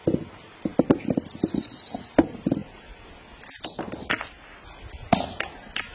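Capuchin monkey cracking a nut with a heavy stone on a log anvil: a series of sharp, irregular knocks of stone on nut and wood.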